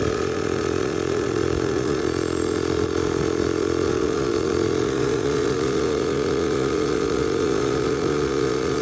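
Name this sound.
moped engine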